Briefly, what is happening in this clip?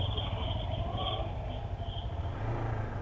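Bristol Venturi 500 motorcycle engine running steadily at low revs while riding a loose dirt trail, with tyre and chassis noise over the rough ground and occasional sharp knocks from bumps, a few of them standing out above the engine.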